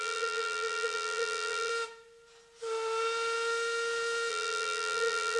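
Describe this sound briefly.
Paddle steamer's steam whistle blowing one steady note in two long blasts.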